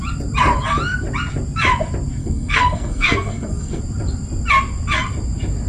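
Coatimundi giving a series of short, high chirps, some sliding in pitch, in loose clusters of two or three.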